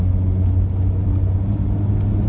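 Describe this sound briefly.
Steady, deep drone of a vehicle's engine and tyres on the road, heard from inside the cabin while driving along.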